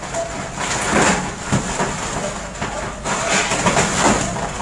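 Large plastic courier packet crinkling and rustling as it is handled and pulled open, in irregular bursts, loudest about a second in.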